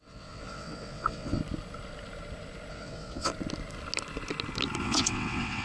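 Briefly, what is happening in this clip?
Water noise heard through an underwater camera: a muffled, steady wash with a faint continuous hum and low rumbling, broken by scattered sharp clicks.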